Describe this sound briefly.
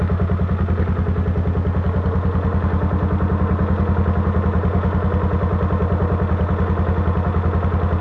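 Off-road trail vehicle's engine idling steadily, a low even pulsing rumble.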